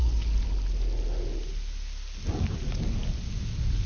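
Whole herb-stuffed fish and corn sizzling on a hot gas grill over open flames, a steady crackling hiss, with a deep low rumble under it for roughly the first two and a half seconds.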